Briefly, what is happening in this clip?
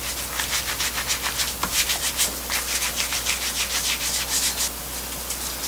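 Hands rolling soft yeast dough for kkwabaegi twisted doughnuts, between the palms and on a floured countertop.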